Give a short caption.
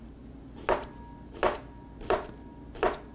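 Kitchen knife slicing a Japanese cucumber into thin rounds on a plastic cutting board.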